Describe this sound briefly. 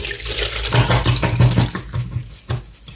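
Sour cherries and their juice poured from a glass jar into a plastic sieve over a metal bowl.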